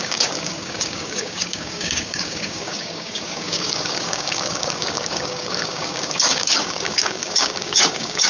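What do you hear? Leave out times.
Mutton curry bubbling in a kadai.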